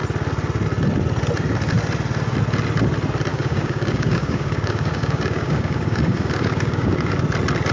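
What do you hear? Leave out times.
Motorcycle engine running steadily at low speed while riding a bumpy dirt track, with a few low thumps from the bumps.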